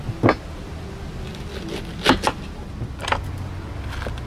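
About six sharp knocks and taps of a leek and a kitchen knife being handled on a wooden table, the loudest a little past the middle, ending as the knife starts into the leek.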